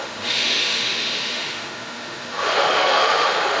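A man's deep, deliberate breathing, paced with arm circles: a long breath in, then a louder breath out starting about two and a half seconds in.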